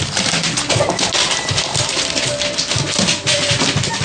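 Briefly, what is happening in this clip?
Xoloitzcuintli (Mexican Hairless) puppies moving about on newspaper and a wooden floor: a busy, irregular run of light claw clicks and paper rustles, with a few faint short whimpers.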